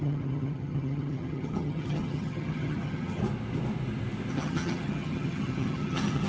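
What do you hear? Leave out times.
Electric locomotive hauling a container freight train, its steady low hum growing louder as it approaches.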